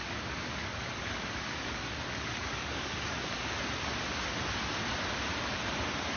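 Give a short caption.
Steady rush of the Dudhsagar waterfall, with faint human voices underneath.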